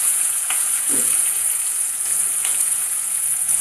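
Green chillies and curry leaves sizzling in hot oil in a nonstick pan, stirred with a nylon slotted spatula that gives a few light taps against the pan.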